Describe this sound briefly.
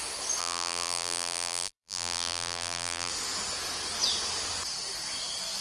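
Steady chorus of insects, crickets or cicadas, shrilling high and constant, with a few faint bird chirps.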